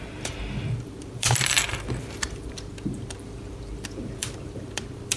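Hard plastic LEGO Technic parts clicking and clattering as a small piece is pushed onto a buggy's wheel axle. There is one loud half-second clatter about a second in, and a few light clicks after it.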